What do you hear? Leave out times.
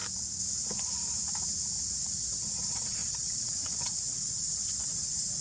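Steady, high-pitched drone of an insect chorus.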